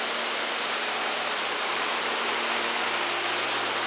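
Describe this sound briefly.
Katolight 25 kW diesel generator set, driven by a John Deere diesel engine, running steadily with a constant mechanical hum.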